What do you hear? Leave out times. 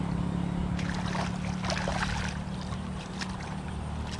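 Hands splashing and sloshing through shallow muddy water while groping in the mud for fish, in scattered short splashes.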